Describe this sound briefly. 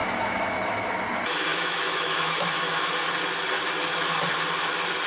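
Drill press motor running steadily while the twist bit drills a row of holes in a plastic pipe.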